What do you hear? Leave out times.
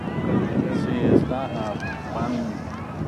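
Indistinct shouting and calling of players and spectators at an outdoor soccer match, with wind rumbling on the microphone.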